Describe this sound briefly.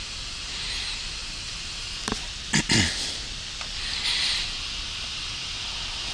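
Mouse clicks over a faint steady hiss.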